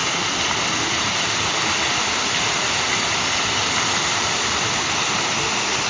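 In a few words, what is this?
water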